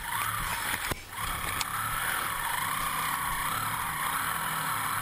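Dual-sport motorcycle engine running as the bike rides along a trail, its pitch wavering slightly with the throttle, with a brief dropout about a second in.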